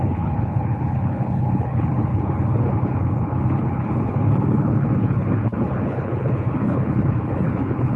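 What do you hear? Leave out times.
Several stock car engines idling together in a steady drone.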